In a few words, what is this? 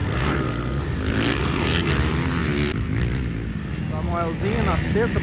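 dirt bike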